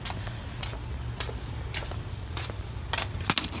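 A Philco radio's fibreboard shortwave antenna panel being handled and set down on a wooden bench: several light taps and clicks, the sharpest about three and a half seconds in, over a steady low rumble.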